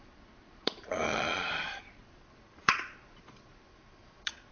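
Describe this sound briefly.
A man drinking a fizzy cherry-grape soda.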